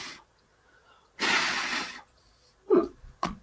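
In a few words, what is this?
breathing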